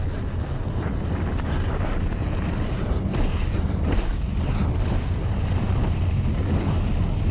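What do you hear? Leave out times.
Wind buffeting the microphone of a camera on an enduro mountain bike descending a dirt trail at speed, over the rumble of tyres on gravelly dirt and a constant rattle of knocks from the bike over bumps.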